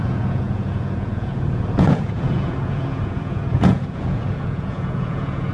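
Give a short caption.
Aerial firework shells bursting overhead: four sharp booms.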